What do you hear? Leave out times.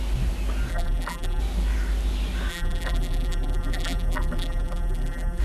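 Computer keyboard keystrokes, sparse and irregular, as code is typed and edited.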